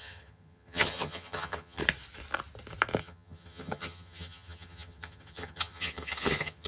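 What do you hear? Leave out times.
Packaging being unboxed by hand: a cardboard mailer box and paper being opened, and sticker and note-paper packs in clear plastic sleeves crinkling and rustling, with some tearing.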